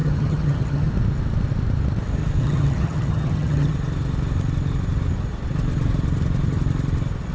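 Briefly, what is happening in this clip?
Honda CRF250L's single-cylinder four-stroke engine and exhaust running steadily while riding.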